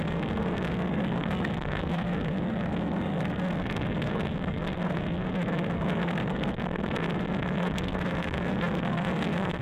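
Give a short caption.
Class 5 land yacht under sail at speed: a steady loud rush of wheels rolling over hard, flat ground and wind on the microphone, with a low steady hum under it.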